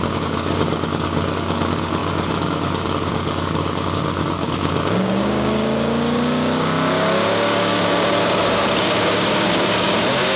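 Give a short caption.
Twin-turbocharged, alcohol-injected V8 of a Pro Mod '70 Camaro drag car idling loud and lumpy.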